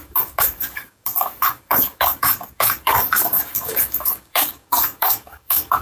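Plastic fork stirring and scraping a thick wet spice paste against a stainless steel bowl, a quick scrape about three times a second; it stops abruptly near the end.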